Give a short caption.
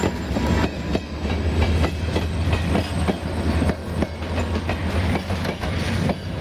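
Passenger coaches rolling past, with a low rumble and quick clicking of wheels over rail joints that fades as the train draws away.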